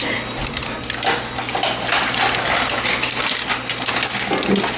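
Paper butter-stick wrappers crinkling and crackling as they are peeled off the sticks, a run of quick, irregular small crackles.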